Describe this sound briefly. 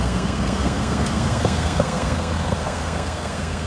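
A snow groomer passing close by, its engine running steadily as it pulls a trail-grooming drag over the snow.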